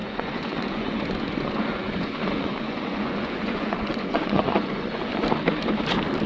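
Electric mountain bike rolling down a dirt singletrack: a steady rush of tyre and wind noise with a low hum, broken by scattered light clicks and rattles as the tyres hit small stones, most of them in the second half.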